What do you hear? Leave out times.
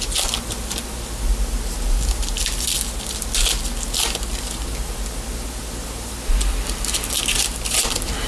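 Foil wrappers of 2021 Panini Legacy football card packs being torn open and crinkled by hand.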